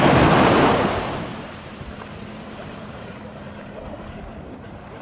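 A sea wave breaking on the beach, loudest in the first second and a half, then falling away to a steady quiet wash of surf.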